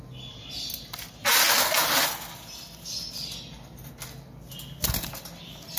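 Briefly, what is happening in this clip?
Fischer's lovebirds in a wire cage.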